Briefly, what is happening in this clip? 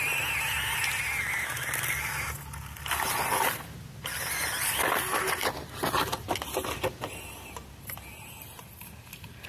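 SCX24 Wrangler micro RC rock crawler's small electric motor whining as the truck crawls over dirt and dry grass.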